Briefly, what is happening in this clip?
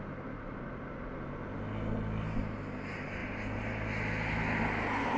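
Car driving on a road: steady engine and tyre noise, with three louder swells.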